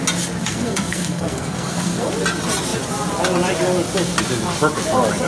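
Fried rice sizzling on a steel hibachi flat-top griddle while metal spatulas scrape through it and clack against the griddle surface in quick, irregular strokes.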